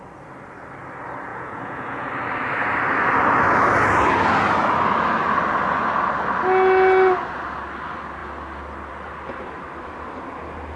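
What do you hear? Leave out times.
ADtranz DE2000 diesel-electric locomotive hauling an InterCity train, approaching and passing.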